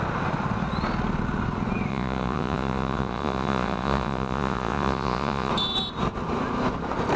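Steady rush of town traffic and wind while riding a slow electric bike, whose motor adds little sound of its own; a short high-pitched beep about five and a half seconds in.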